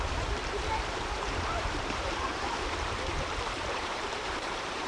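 Shallow stream running over stones, a steady rushing of water.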